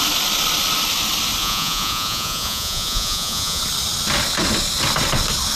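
Aerosol insect fogger (bug bomb) discharging, a steady hiss of mist jetting from the can to kill spiders and bugs. A few light knocks sound about four and a half seconds in.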